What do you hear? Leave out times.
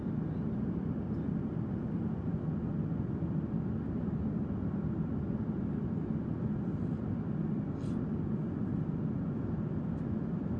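Steady cabin noise inside a Boeing 737-800 in flight: the even rush of airflow and the drone of its CFM56 turbofan engines, with a low steady hum underneath.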